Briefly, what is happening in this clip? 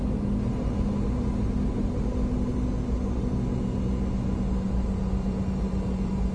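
Boeing 717's rear-mounted Rolls-Royce BR715 turbofan engines running steadily, heard from inside the cabin as the jet rolls slowly after landing. A constant hum with a low drone and a fainter higher tone.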